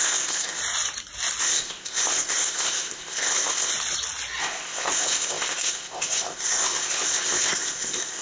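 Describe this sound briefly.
Dry brushwood stalks rustling and crackling as they are handled and pressed into bundles, with frequent sharp snaps of twigs breaking, a few of them louder.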